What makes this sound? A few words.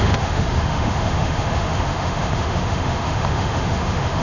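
railbus engine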